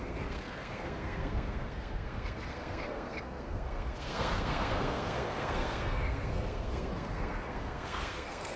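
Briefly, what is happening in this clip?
Small surf waves sloshing around a wader, with wind rumbling on the microphone.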